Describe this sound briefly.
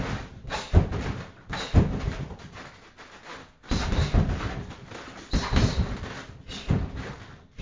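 Boxing gloves and knees striking a free-standing heavy bag in quick combinations.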